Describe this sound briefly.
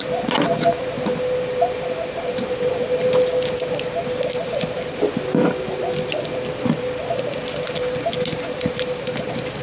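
Small clicks and taps of 3D-printed plastic joystick parts handled and fitted together by hand.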